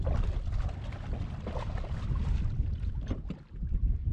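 Water splashing as a big grouper thrashes in a landing net at the side of a boat, with wind buffeting the microphone. Near the end a couple of knocks as the net is hauled up over the gunwale.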